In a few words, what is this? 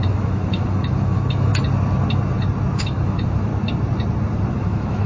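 truck cab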